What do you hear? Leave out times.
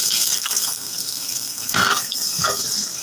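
Long metal ladle stirring a large aluminium pot of boiling broth, the liquid sloshing and bubbling.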